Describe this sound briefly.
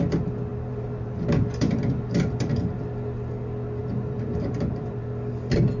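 Old chrome sink drain pipe and its slip nuts being worked loose by hand and with tongue-and-groove pliers: scattered metal clinks, scrapes and knocks.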